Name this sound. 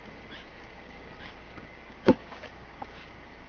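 animal call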